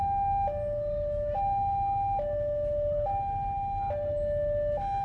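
Railway level-crossing warning alarm sounding its two-tone signal, a higher and a lower note taking turns a little under once a second. It cuts off near the end as the crossing reopens and the barrier lifts.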